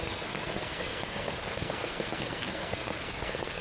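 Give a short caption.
Steady rain pattering on wet ground, with many small drop ticks.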